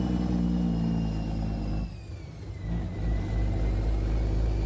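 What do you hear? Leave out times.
Cummins L10 diesel in an International truck pulling through the gears of its 13-speed transmission, heard from inside the cab. The engine note drops out briefly at each of about six shifts and picks up again, with a high whine that sags at each shift and climbs back as the engine pulls.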